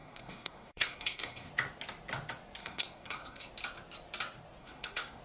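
Small, sharp metallic clicks and taps from about half a second in, irregular at roughly three a second, as a wire and its fastener are worked onto the solenoid terminal of a Ford V8 starter motor by hand.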